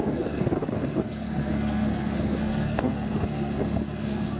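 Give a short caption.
TerraGator 8133 self-propelled slurry injector's diesel engine running steadily as the machine works across the stubble.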